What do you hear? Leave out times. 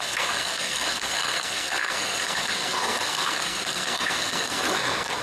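Cordless drill running steadily in reverse, turning a 3D-printed jig that winds string trimmer line onto a Black & Decker AF-100 auto-feed spool, with light irregular clicking over the motor's whine.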